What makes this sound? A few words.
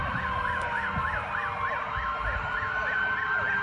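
siren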